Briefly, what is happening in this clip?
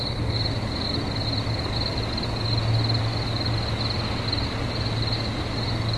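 Night insects chirring in a steady, rapid, high-pitched pulse.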